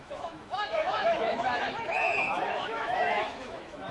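Indistinct chatter and calls from several voices, with no clear words.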